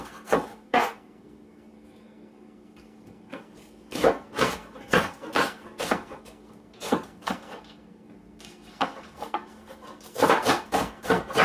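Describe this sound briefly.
Knife chopping vegetables on a cutting board: runs of quick, sharp taps with short pauses.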